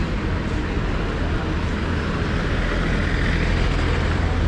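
Street traffic: a steady low rumble, with a passing vehicle swelling louder about three seconds in.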